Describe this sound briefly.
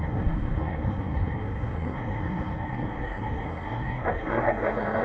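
Double-stack intermodal freight cars rolling past on the rails: a steady rumble of steel wheels on track.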